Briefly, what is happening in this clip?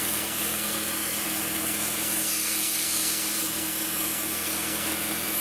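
Steady hiss of compressed air through a paint spray gun, spraying a coat onto a metal engine cover, over a steady machine hum.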